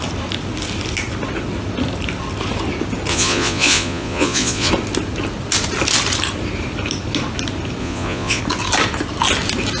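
Close-up eating sounds from a person chewing pork barbecue and crisp bacon: scattered short crunches and mouth clicks. They are sparse at first and come in clusters from about three and a half seconds in.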